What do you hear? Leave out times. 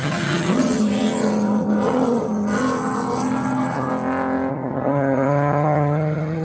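Rally car engines at hard throttle, the engine note rising and falling with gear changes and lifts.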